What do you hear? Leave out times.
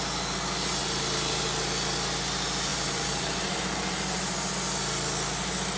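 Wood-Mizer LT15 portable band sawmill's gasoline engine running steadily.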